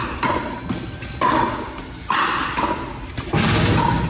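Pickleball paddles striking a plastic pickleball in a rally: sharp pops about a second apart, the loudest and heaviest about three and a half seconds in.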